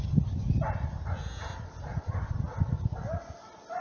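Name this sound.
hound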